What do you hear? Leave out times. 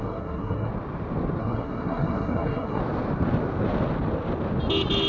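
Steady wind and road noise of a vehicle travelling on a highway.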